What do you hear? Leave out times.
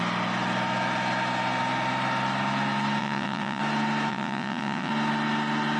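The diesel engine of an amphibious LAV (Marine Corps light armored vehicle) running steadily under load.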